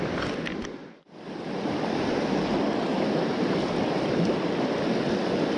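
Mountain stream rushing over rocks, a steady wash of running water. It drops out for a moment about half a second in, then carries on as before.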